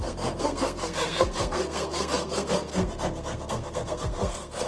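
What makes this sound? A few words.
hand saw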